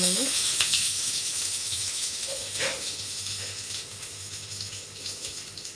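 Banana-leaf parcel of marinated fish sizzling as it goes into a preheated kadai. The sizzle is loudest at first and slowly dies down.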